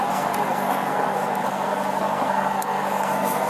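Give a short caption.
Steady hum of an idling vehicle engine.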